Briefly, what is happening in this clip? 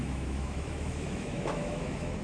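City street ambience: a steady low rumble of vehicle traffic.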